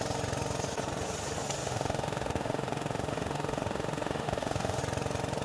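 Small motor of a miniature rice mill running steadily as paddy rice is milled and poured out down its chute.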